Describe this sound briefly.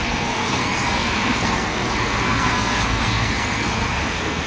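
Turboprop aircraft flying over: a steady, broad rumble with a low drone that swells and fades.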